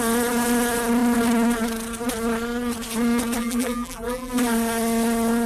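Fly buzzing in flight: one loud, steady, even-pitched drone whose pitch wavers a little in places.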